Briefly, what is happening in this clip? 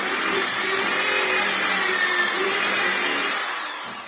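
Handheld electric disc sander running at full speed against a wooden door, sanding off the old finish.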